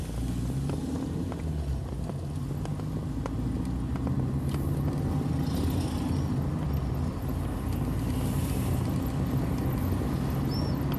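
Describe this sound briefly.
Car engine and road noise while driving.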